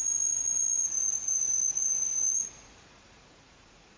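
One long, thin, very high whistle in the hazel grouse manner, held on one pitch for close to three seconds, then stopping abruptly; the decoy-style call used to bring in hazel grouse.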